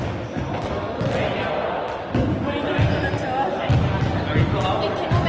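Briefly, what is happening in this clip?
Balls thudding and bouncing on a sports-hall floor many times over, echoing in the large hall, against a background of voices.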